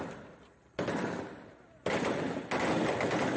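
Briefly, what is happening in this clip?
Gunfire recorded on a phone during a street shootout: dense, rapid automatic-weapon fire that breaks off and restarts abruptly several times, with voices mixed in.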